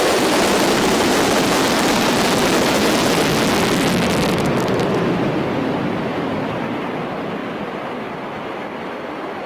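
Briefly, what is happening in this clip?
F-15E Strike Eagle taking off on afterburner.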